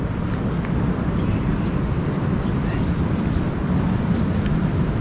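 Steady rushing outdoor noise: wind on the microphone together with surf from the nearby shore.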